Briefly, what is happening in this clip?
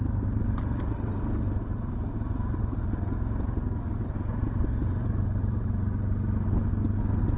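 Dual-sport motorcycle engine running at low speed on a rough dirt trail, heard close up from the bike itself. Its low note rises and falls with the throttle.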